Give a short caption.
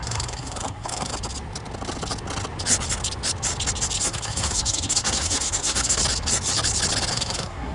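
A Derwent pencil scratches and rubs on paper as shading strokes are laid down.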